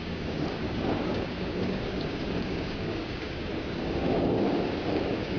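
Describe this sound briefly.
Thunder rumbling over steady rain.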